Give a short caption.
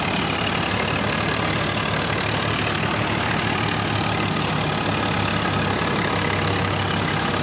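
Tractor engine running under load while driving a straw reaper through its shaft, the reaper's cutter, drum and straw blower working with it: a steady, loud mechanical drone with a steady whine over it.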